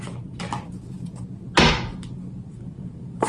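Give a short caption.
Tarot cards being handled after a shuffle.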